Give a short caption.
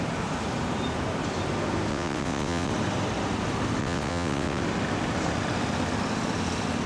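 Steady road traffic noise of vehicles passing and idling.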